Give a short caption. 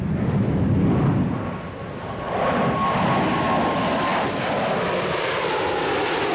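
Blue Angels F/A-18 Hornet jets making low passes: loud, steady jet engine noise with a whine that falls in pitch as the first jets go by.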